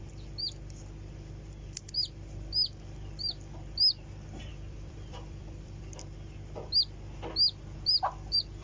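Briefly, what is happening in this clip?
Chicks peeping.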